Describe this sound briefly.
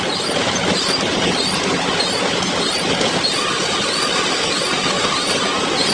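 Bitumen feed belt conveyor running.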